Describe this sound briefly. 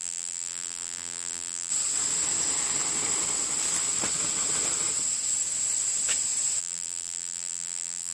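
A steady high insect drone.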